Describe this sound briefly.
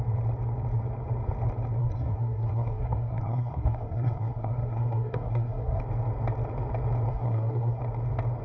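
Steady wind rush and tyre rumble from a bicycle rolling along a paved path, picked up by a handlebar-mounted GoPro, with a few faint ticks from the bike.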